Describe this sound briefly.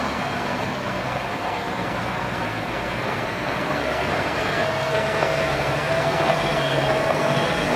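Mercedes-Benz Unimog trucks' diesel engines running as they crawl over rough off-road ground.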